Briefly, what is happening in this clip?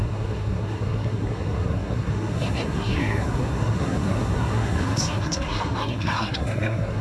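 Semi truck's diesel engine and tyre noise droning steadily inside the cab while cruising at highway speed.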